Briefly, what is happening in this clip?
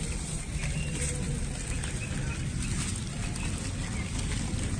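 Chickens in a coop clucking faintly over a steady low rumble.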